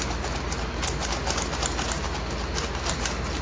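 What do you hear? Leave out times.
Hand-held stainless steel flour sifter being worked over a bowl.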